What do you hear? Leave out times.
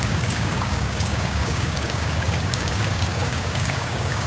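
Steady rain falling.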